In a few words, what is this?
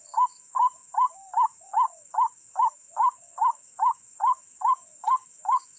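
bird call lure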